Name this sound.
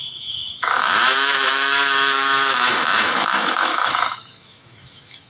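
model engine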